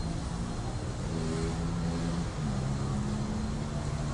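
Road traffic noise with a vehicle engine running close by, its pitch shifting about two and a half seconds in.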